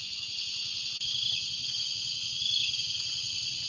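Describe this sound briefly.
Steady chorus of insects buzzing at a high pitch.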